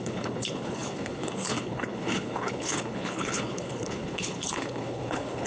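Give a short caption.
Chewing and crunching of a hard-shell taco bowl: a steady run of small crisp crunches.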